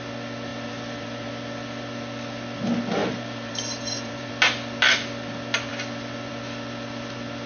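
Metal workpieces and tools handled on a steel welding table. A dull thump comes about two and a half seconds in, then a brief metallic ring, two sharp metal knocks close together and a lighter click, all over a steady electrical hum.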